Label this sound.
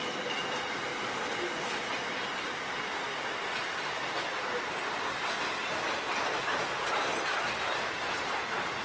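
freight train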